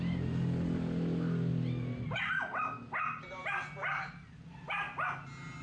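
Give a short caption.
A dog barking.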